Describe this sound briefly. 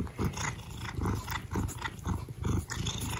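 A silver tabby cat purring faintly while it is stroked, a low rumble that swells and fades with each breath.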